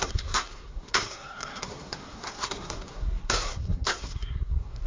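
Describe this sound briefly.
Scrap metal and debris rattling and clanking as someone rummages through a dumpster, with many irregular sharp knocks and clatters.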